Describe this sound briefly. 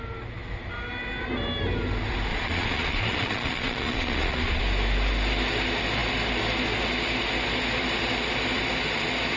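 Light single-engine propeller aircraft heard from an outside-mounted camera.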